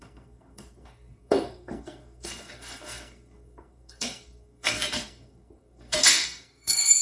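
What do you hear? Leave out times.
Metal clanks and knocks as a scooter is worked onto its center stand with a floor jack beneath it.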